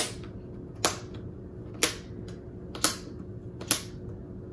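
Wooden counting board's flip tiles being snapped over one at a time: six sharp clicks, about one a second.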